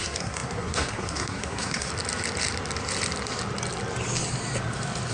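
Phone microphone handling noise: scattered small clicks, crackles and rustles over a steady low hum.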